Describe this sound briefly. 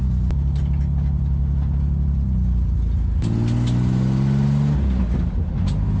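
Chevrolet Corvair's air-cooled flat-six engine heard from inside the cabin while driving, its revs rising and falling as it pulls away and changes speed.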